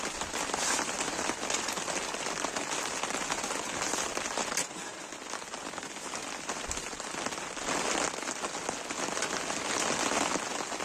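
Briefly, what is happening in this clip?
Heavy rain falling on a tent's fabric fly, heard from inside the tent as a dense, steady patter.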